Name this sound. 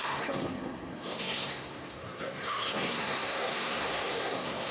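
water tap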